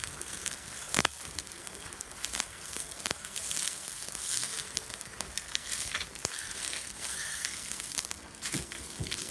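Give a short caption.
A slab of pork fat sizzling as it is rubbed across a hot iron griddle plate to grease it. The hiss swells and eases as the fat is pressed and dragged, with scattered pops and crackles.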